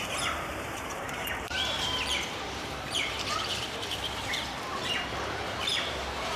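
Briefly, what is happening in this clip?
A flock of starlings chattering at their evening roost: a dense, continuous mix of overlapping chirps, squawks and short rising whistles.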